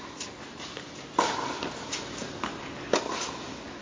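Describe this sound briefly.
Tennis ball rally in an echoing indoor hall.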